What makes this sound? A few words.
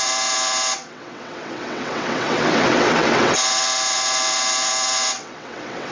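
tattoo machine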